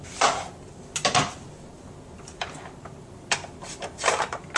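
Kitchen knife chopping the ends off a zucchini on a cutting board: a sharp knock about half a second in and a quick double knock about a second later. Lighter clicks and taps follow as the zucchini and a plastic spiralizer are handled.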